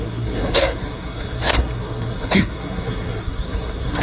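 Sounds of filleting a fish by hand: four short, sharp knocks or slaps about a second apart over a steady low rumble.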